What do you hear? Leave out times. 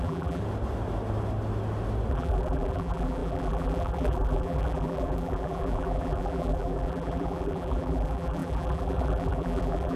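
Steady low rumble of a car's engine and tyres at highway speed, heard from inside the cabin.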